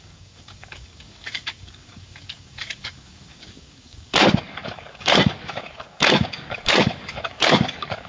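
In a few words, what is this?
pistol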